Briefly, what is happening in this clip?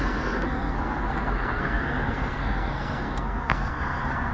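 Steady road traffic noise from cars on a busy intersection, a continuous even rush of tyres and engines.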